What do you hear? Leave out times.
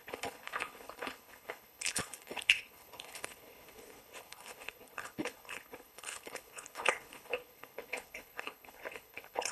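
Close-miked biting and chewing of a Krispy Kreme original glazed doughnut: repeated bites and mouth chewing with many small, irregular clicks and crackles.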